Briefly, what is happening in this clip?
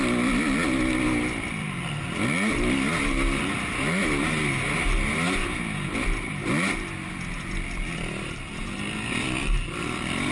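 Motocross bike's engine close to an on-board camera, revving up and falling back again and again as the rider works the throttle and gears around the track, with a couple of sharp knocks from the bike hitting bumps.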